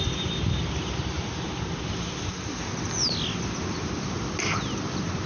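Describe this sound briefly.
Outdoor ambience: a steady low hiss.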